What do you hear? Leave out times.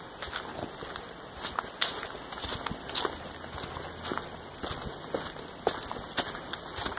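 Footsteps of a hiker walking along a dirt hiking trail.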